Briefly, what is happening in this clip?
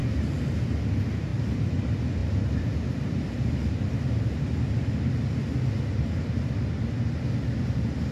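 Freight train of Fas and Eas open wagons rolling past.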